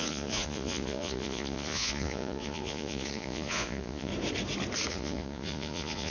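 Pencil scratching on paper in a quick series of short, faint strokes, with a few louder strokes spread through.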